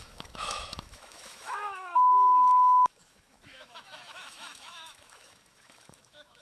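A man gasping and panting hard from the shock of icy water, with sharp breaths about once a second at the start. Then a loud steady beep, a censor bleep laid over a voice, lasts about a second and cuts off suddenly, followed by quieter voices.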